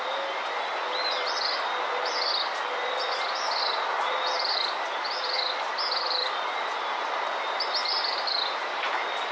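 Dawn ambience: a bird repeating short, falling high chirps every half second to a second, over a steady hiss and a faint, steady high insect drone.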